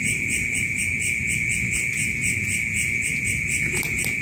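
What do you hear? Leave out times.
Crickets chirring in a steady, unbroken night chorus. Scattered sharp clicks run through it as the cat crunches dry kibble.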